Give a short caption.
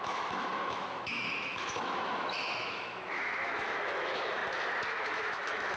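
Rubber handball being struck by hand and smacking off the wall and wooden gym floor in one-wall handball rallies, a run of sharp impacts that echo in the hall, with sneakers squeaking on the hardwood.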